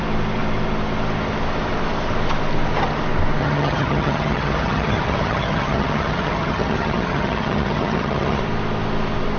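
Sailing yacht's engine running steadily at constant revs while motoring in calm water.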